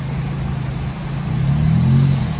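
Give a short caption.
Modified cars pulling away across a parking lot, among them a lowered Nissan pickup and a red Honda Civic hatchback, their engines and exhausts giving a low rumble.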